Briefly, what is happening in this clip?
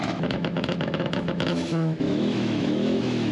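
Turbocharged performance car engine revved hard again and again.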